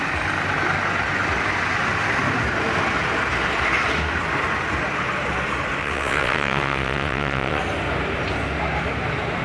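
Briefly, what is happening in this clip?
Engines of 1950s American convertibles running as the cars pull away slowly one after another, a steady low rumble, with car horns tooting.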